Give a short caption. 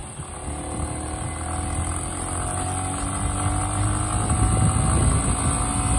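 Motorcycle engine running under way, its pitch climbing as it accelerates.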